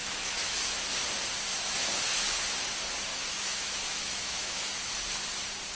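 Large sheet of clear plastic billowing in a steady draught: a continuous even hiss of rustling plastic and moving air, with a faint steady hum underneath.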